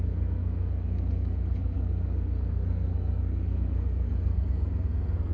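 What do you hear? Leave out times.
Caltrain EMD F40PH diesel locomotive pulling a passenger train away: a loud steady engine drone.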